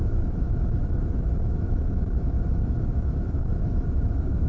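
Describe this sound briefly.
Car cabin noise through a dash cam's microphone while driving slowly on an icy, slushy road.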